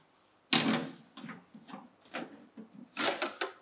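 Plastic parts of an automatic orange-juicing machine being opened up and handled for cleaning: a sharp clack just under a second in, then a run of lighter knocks and clicks.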